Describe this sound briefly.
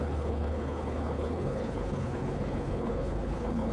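Vehicle driving: a steady engine hum and road noise, the engine's low note stepping up and down now and then, with scattered light ticks and rattles.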